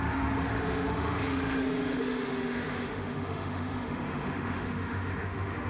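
Two muscle cars' engines at full throttle down a drag strip quarter-mile. The engine note sinks a little in pitch and slowly fades as the cars pull away toward the finish line.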